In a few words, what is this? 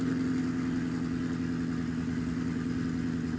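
car engine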